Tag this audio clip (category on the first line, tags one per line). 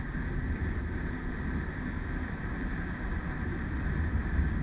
Soundscapes > Nature
natural-soundscape
weather-data